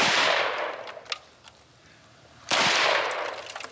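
Two 9mm shots from a CZ Scorpion Evo, about two and a half seconds apart, each followed by a long echoing tail.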